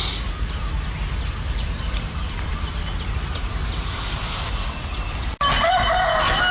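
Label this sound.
rooster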